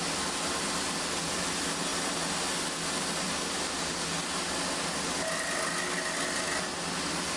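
Small band saw running steadily while a wooden dowel is fed into the blade and cut to length for axles. A faint higher tone joins the motor noise for about a second and a half near the middle.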